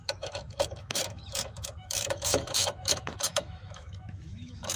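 Socket ratchet wrench clicking in quick runs as it turns, tightening the bolt that holds a motorcycle horn to its bracket. There is a pause about three and a half seconds in, then another short run of clicks near the end.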